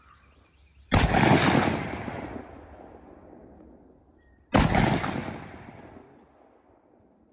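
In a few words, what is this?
rifle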